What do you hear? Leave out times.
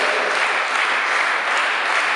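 Audience applauding.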